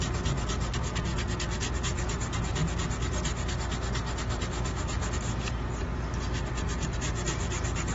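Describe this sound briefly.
Hand sanding with 400-grit abrasive paper on the bite area of a hard rubber mouthpiece: a steady, fast rubbing rasp as the paper is worked back and forth to smooth out the coarser scratches in the repair.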